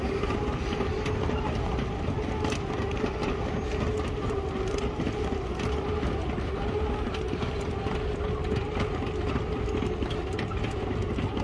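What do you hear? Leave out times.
Airport moving walkway riding noise.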